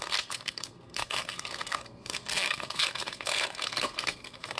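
Foil wrapper of a Panini Select football card pack crinkling and tearing as it is pulled open by hand: a dense run of crackles with a short lull about two seconds in.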